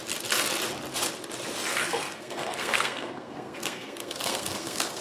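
Small plastic LEGO pieces tipped out of a bag, clattering and rattling onto a hard tabletop in a rapid scatter of clicks, with the plastic bag crinkling as it is shaken out.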